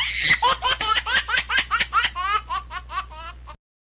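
Loud, high-pitched laughter: a long run of quick 'ha' pulses, about five a second, over a low steady hum. It cuts off suddenly near the end.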